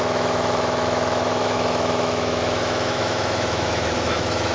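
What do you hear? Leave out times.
Piper PA-28-181 Archer's four-cylinder Lycoming O-360 engine and propeller running steadily at climb power, heard inside the cabin.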